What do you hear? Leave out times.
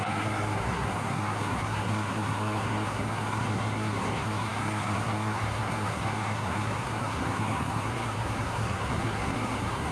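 A Cummins 5.9-litre inline-six diesel in a 1998 Ford F800 bucket truck runs steadily, driving the hydraulics as the aerial boom is moved.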